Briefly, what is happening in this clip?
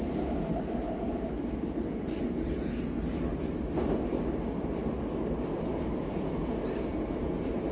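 Moscow Metro train running between stations, heard from inside the carriage: a loud, steady low rumble of wheels on the rails.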